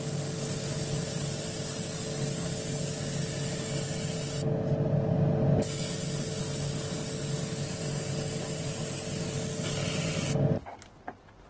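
Paint spraying in a steady hiss onto a small diecast toy part, over a steady hum. The spray breaks off for about a second around four and a half seconds in, resumes, and cuts off suddenly about ten and a half seconds in.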